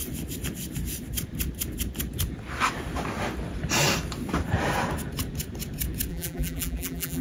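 Small bristle brush of an earbud cleaning pen scrubbing an AirPods Pro 2 earbud's speaker mesh in rapid short strokes: faint scratchy ticks several times a second. The brushing pauses in the middle with a brief louder rush of noise about three and a half seconds in, then starts again.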